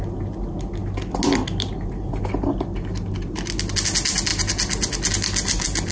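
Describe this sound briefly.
Red squirrel gnawing and cracking pine nut shells with its teeth.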